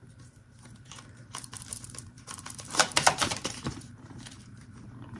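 Tarot cards being handled and laid out: a run of quick, papery clicks and rustles, densest and loudest about halfway through.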